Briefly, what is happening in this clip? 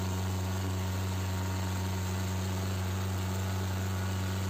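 Tractor diesel engine running at a steady speed while driving, heard loud from the driver's seat.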